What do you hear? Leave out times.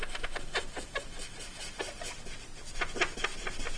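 A cotton-tipped applicator wet with conditioner is scrubbed in quick short strokes over an aluminium beam, making a squeaky, clean rubbing sound. The squeak is the sign that the surface is coming clean of graphite and contamination.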